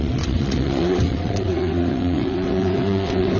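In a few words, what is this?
race car engine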